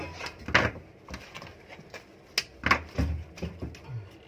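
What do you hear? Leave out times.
Hands handling artificial flowers and a cardboard gift box: scattered clicks, taps and rustles at an uneven pace, with a few sharper knocks.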